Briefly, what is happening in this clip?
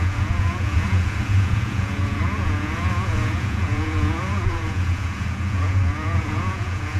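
Off-road dirt bike engine running hard at speed on a straight, its pitch wavering slightly as the throttle and terrain change, mixed with the rush of wind over the onboard camera.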